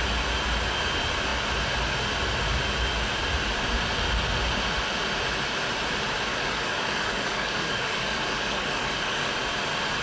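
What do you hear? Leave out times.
Steady noise of a MiG-29 jet fighter in flight, its engines and the rushing airflow picked up by a camera mounted outside on the fuselage, with a faint steady high whine.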